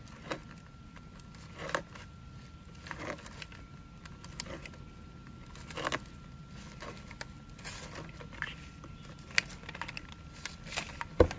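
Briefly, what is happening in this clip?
Sulcata tortoises biting at carrot slices.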